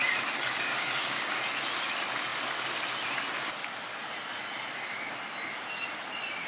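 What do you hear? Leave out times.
Many small birds chirping and singing over a steady outdoor hiss.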